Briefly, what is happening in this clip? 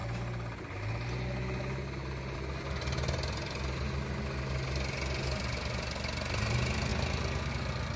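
Farmtrac 60 tractor's diesel engine running hard while pulling a fully loaded soil trolley uphill out of a pit.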